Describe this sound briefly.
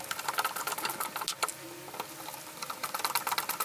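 Hands fitting parts into the plastic housing of a 1980 Black & Decker drill: small plastic clicks, taps and scrapes.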